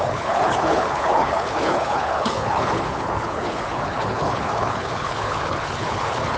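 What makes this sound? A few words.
car tyres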